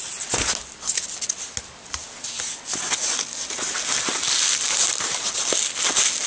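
Hook-and-loop (Velcro) patch being peeled from and pressed onto the loop panel of a cap, with a knock of handling about half a second in. The ripping gets denser and louder from about two and a half seconds in.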